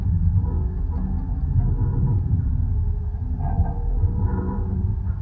Vyžuonos, Lithuania, study of high voltage pole
contact microphones on high voltage pole's support wire and earthing wire. day is quite windy so there are a lot of sounds.
1 November 2019, 15:15